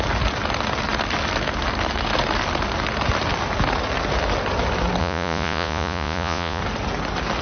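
Steady outdoor background noise: an even, quiet hiss with faint small crackles.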